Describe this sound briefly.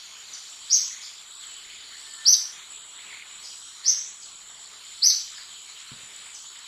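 Steady high insect drone in a forest.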